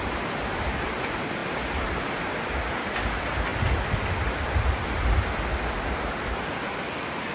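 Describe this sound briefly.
Steady rushing of a shallow, rocky river running over rapids, heard from above.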